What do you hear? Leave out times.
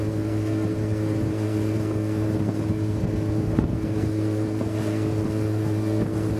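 Motorcycle engine running at a steady cruise, heard from on board over rushing road and wind noise.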